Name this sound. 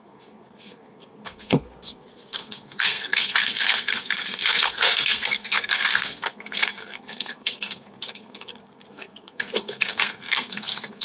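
card pack wrapper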